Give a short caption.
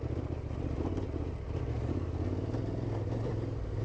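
Yamaha Ténéré 700's parallel-twin engine running at low speed over a rough gravel track, with clatter from the track.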